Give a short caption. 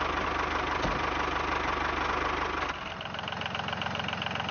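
Tractor engine idling with a steady knocking beat.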